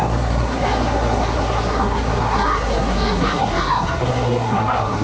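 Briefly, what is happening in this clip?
A ride vehicle's engine running with a steady low drone under the overlapping chatter of passengers riding in the open truck.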